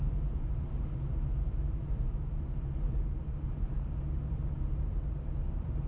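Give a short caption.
Car driving, heard from inside the cabin: a steady low rumble of road and engine noise with a constant low hum.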